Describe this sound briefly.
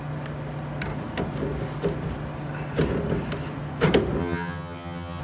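Pliers clamped on a Maytag dryer's drive-motor pulley clicking and knocking against the pulley and motor shaft as they are worked: five short, sharp metal clicks.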